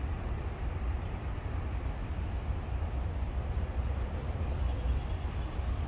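Steady outdoor city ambience: an even hiss of distant traffic over a low, fluttering rumble of wind buffeting the microphone.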